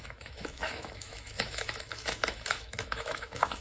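Paper bag crinkling in the hands as it is handled and opened at the top, a quick run of small crackles.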